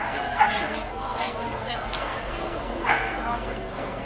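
A dog barking a few short times during an agility run.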